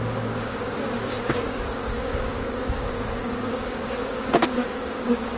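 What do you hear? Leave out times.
Honey bees buzzing around an opened hive: a steady hum of many bees.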